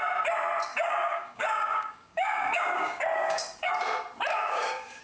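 Beagle barking over and over, about two sharp barks a second, at a tin holding a liver treat he can't get into.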